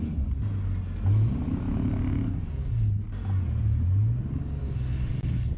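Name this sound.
car engine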